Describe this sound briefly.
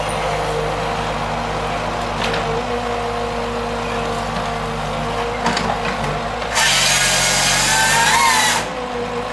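Wheeled forestry harvester with its engine running steadily while the boom works.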